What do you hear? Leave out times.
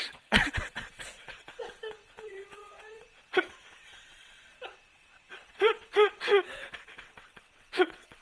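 Wordless vocal sounds from a person: short laugh-like bursts and breaths.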